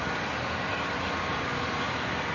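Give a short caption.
Steady low mechanical rumble of food trucks' generators and engines running.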